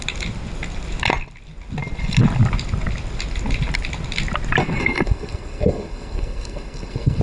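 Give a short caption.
Underwater sounds of a spearfishing dive heard through a camera's waterproof housing: muffled water movement and sloshing with irregular knocks and clicks of gear. A single sharp crack.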